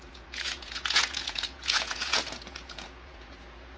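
Wrapper of a trading-card pack being torn open by hand, its crinkling coming in a few irregular bursts, strongest in the first half.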